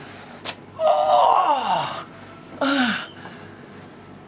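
A man's breathy groan of pain, falling in pitch over about a second, followed by a shorter pained vocal sound, from the sting of chest waxing.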